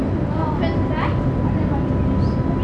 Schiffshebewerk Niederfinow - the city, the country & me: noise of the boat lift
noise of boat lift
the city, the country & me: september 5, 2010
5 September, ~14:00